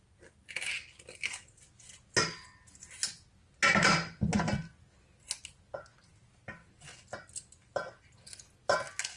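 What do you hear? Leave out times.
Kitchen scissors cutting raw chicken into pieces over a stainless steel bowl: irregular snips and crunches.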